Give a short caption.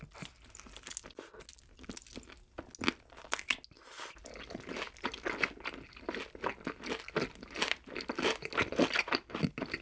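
Close-miked crunching and chewing of a crispy, sauce-coated fried chicken drumstick.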